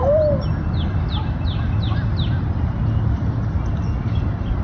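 A songbird singing a quick run of about seven short, high, downslurred notes, roughly four a second, over a steady low background noise.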